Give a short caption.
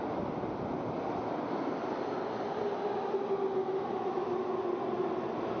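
Electric commuter train pulling into an underground metro station: a steady rumble of wheels and car bodies.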